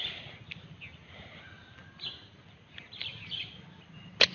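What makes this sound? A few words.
slingshot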